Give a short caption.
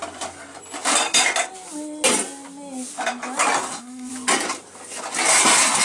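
Metal bowls, pots and spoons clattering and clinking in a plastic basin as they are washed by hand, in irregular knocks.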